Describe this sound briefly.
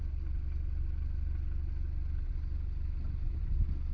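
Wind buffeting the phone's microphone: a heavy low rumble that swells and eases.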